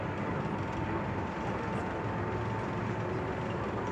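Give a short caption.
Chair swing ride running: a steady mechanical hum with a constant high whine, and a few faint clicks.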